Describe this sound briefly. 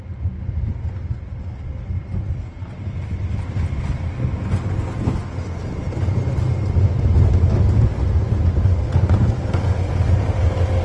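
Bobcat skid-steer loader's diesel engine running as the machine drives up close, with a steady whine over the low engine hum.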